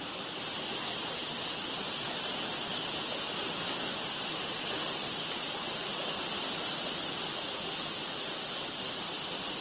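A steady, even, high hiss with no distinct events.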